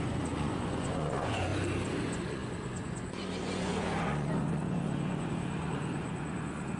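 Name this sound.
jet airliner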